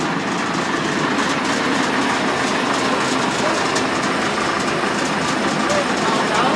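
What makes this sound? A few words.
machine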